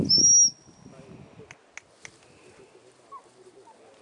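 A single short, loud blast on a gundog whistle near the start: one high, steady tone lasting about half a second. A few faint clicks follow about two seconds in.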